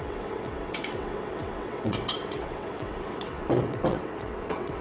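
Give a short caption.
A metal spoon scraping tomato paste out of a ceramic bowl and knocking against the bowl and the rim of a stainless steel pot: a handful of scattered clinks and taps over a faint steady hum.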